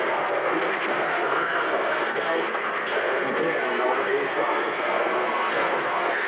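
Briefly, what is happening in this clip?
CB radio receiving distant AM stations on channel 28: garbled, narrow-band voices through the radio's speaker, with a noisy hiss under them.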